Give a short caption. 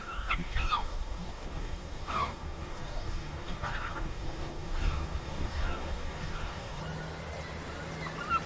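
Gulls calling.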